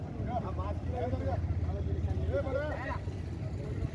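Men's voices talking indistinctly in short bursts over a steady low rumble.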